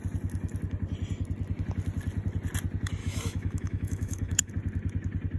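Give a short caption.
An engine idling steadily, a low even hum.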